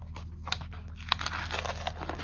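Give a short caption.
Cardboard-backed plastic blister pack of a die-cast toy car being torn open by hand: irregular crinkling and tearing with sharp snaps.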